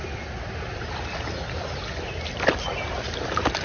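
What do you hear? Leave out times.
Shallow creek water running over stones, with a steady low rumble underneath.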